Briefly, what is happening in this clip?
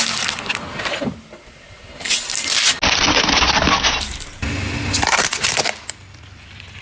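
A car tyre rolling over and crushing objects on asphalt.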